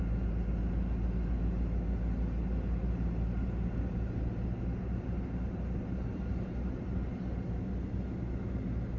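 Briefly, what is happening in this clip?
Big Bud tractor's big diesel engine running steadily under road travel, a loud deep drone with a faint steady whine above it.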